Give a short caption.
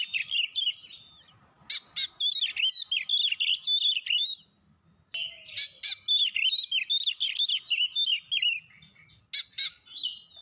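Oriental magpie-robin (kacer) singing.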